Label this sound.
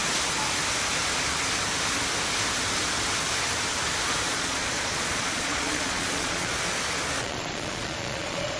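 hiss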